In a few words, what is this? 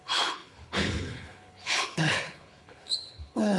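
breathing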